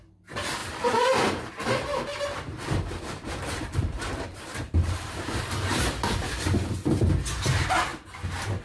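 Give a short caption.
Moulded polystyrene packing blocks rubbing and scraping against each other and against a cardboard box as they are handled and pushed into place.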